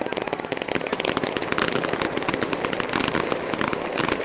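Fireworks going off in a dense barrage: many small bursts and pops in quick succession, an unbroken crackling.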